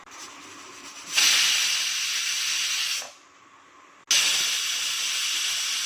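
Pressure cooker's weight valve lifting and venting steam: two hissing whistles of about two seconds each, after a faint hiss. The whistles mark that the cooker is at full pressure, the count by which the cooking is timed.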